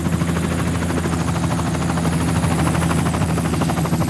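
Helicopter in flight: the main rotor makes a rapid, even chop over a steady engine drone, with a thin high whine above it.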